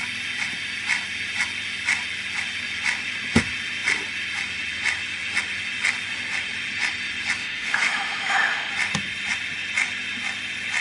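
Model steam locomotive running slowly, giving regular sharp clicks about twice a second over a steady hiss, with a low thump about three and a half seconds in and another near the end.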